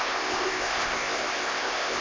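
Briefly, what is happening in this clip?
Rushing water of a muddy, high-running creek tumbling over rocks in small rapids.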